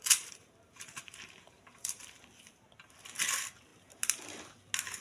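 A hand squeezing and kneading chopped hincha greens with gram flour and spices in a steel plate, mixing chop batter: soft crushing, rustling sounds in irregular bursts, about five, with short pauses between.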